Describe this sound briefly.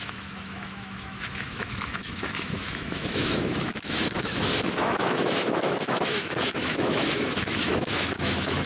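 A wheeled armoured vehicle's engine running steadily.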